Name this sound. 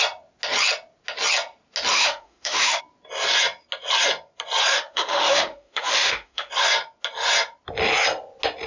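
metal file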